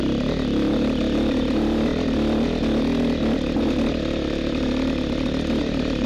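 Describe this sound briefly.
Dirt bike engine running hard under load up a steep hill, close to the microphone, its pitch shifting with the throttle and briefly dipping a few times.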